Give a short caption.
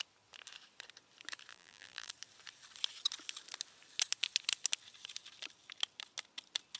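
Crinkling and crackling of a plastic-lined MRE drink-powder pouch being torn open and emptied into a plastic water bottle.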